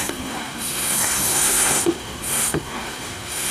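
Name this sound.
blowing through straw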